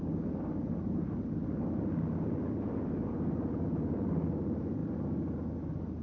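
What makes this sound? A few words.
propeller aircraft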